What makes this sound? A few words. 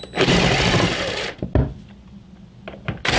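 impact driver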